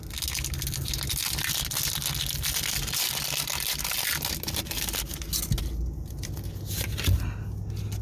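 Pokémon booster pack's foil wrapper torn open and crinkled as the cards are pulled out. The crackling lasts about five seconds, then gives way to quieter handling and one sharp thump about seven seconds in.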